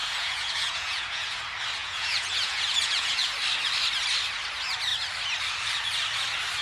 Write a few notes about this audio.
At dawn and dusk everyday without fail a large number of Ring-Necked Parakeets roost in this tree - they spend the night and then do what they do during the day and return again at dusk. Its a very noisy experience, and can be heard at quite a distance from their roost. recorded using Mixpre6 and ORTF Rode NTG5 stereo pair.